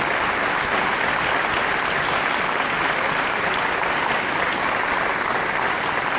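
Audience applauding: a steady, dense patter of many hands clapping.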